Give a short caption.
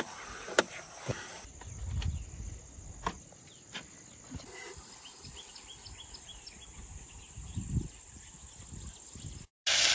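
Kitchen knife chopping bell peppers on a plastic cutting board, a sharp tap with each cut.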